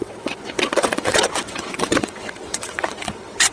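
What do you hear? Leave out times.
Hand tools being handled on a workbench: scattered metallic clicks and clacks as pliers, a screwdriver and other tools are worked, picked up and set down.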